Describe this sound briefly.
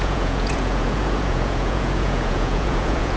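Steady rushing of a shallow stream flowing over rocks, an even hiss.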